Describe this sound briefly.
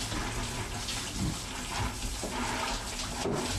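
Kitchen tap running into a sink as sticky dough is rinsed off hands.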